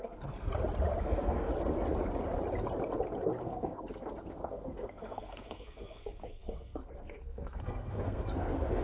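Rushing, splashing water, quieter in the middle and louder again near the end.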